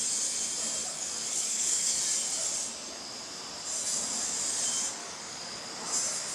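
High-pitched insect buzzing that comes in long spells and stops between them: one of about three seconds at the start, then two shorter ones near the middle and near the end.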